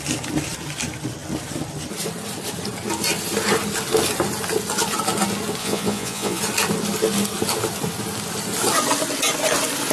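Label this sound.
spoon and pot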